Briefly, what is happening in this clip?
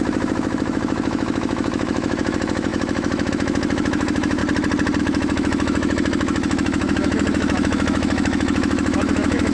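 Field Marshal 10 hp single-cylinder air-cooled diesel engine on a generator set, started with its electric self-starter.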